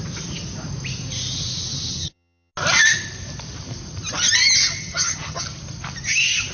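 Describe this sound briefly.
A steady, high-pitched drone of insects runs throughout.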